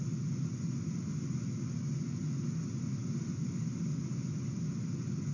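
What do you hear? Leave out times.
Water pouring over a low river waterfall and rushing through the shallows: a steady, unchanging low rumble with a hiss above it.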